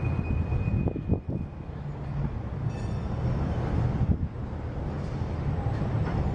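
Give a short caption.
Loud, steady low rumble of a tram and street traffic rolling past.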